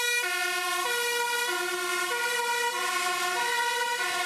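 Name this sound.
siren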